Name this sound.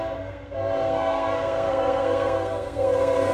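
train horn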